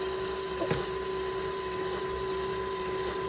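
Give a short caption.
Small Lego electric motor whining as it drives a Lego Technic DOHC engine model slowly through its gears and timing chain.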